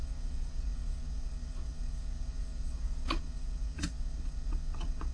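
Steady low mains hum, with two sharp clicks a little past halfway and a few fainter ticks near the end as small parts of the cassette recorder are handled and refitted.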